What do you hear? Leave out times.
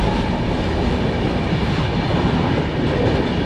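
Passenger train coaches rolling slowly through a station over jointed track and points, wheels clattering, heard from an open coach door.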